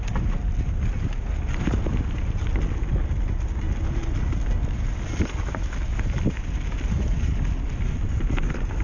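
Mountain bike riding down a leaf-covered dirt trail: steady tyre and ride noise with scattered sharp knocks and rattles from the bike over bumps, and wind buffeting the microphone.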